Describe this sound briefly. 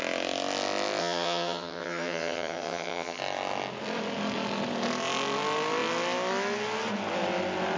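Vintage MV Agusta racing motorcycles revving hard as they accelerate past one after another, the engine note climbing and dropping again and again as the riders change up through the gears.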